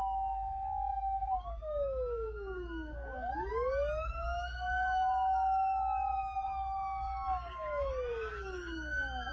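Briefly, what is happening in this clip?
Fire truck siren wailing, heard from inside the cab.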